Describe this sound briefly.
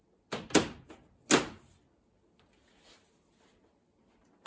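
Magnetic speaker grille being fitted over in-wall speaker modules: about six sharp clacks as it snaps onto the frame and is pressed into place.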